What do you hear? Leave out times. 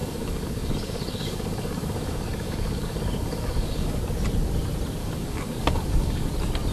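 Steady low outdoor rumble from the water around a floating bamboo platform, with faint bird chirps now and then and a few light taps as fish are laid out on a bamboo drying mat.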